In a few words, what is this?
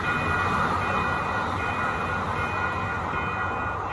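crossing bell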